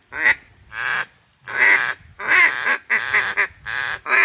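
A run of loud duck quacks, about eight, unevenly spaced, some short and some drawn out.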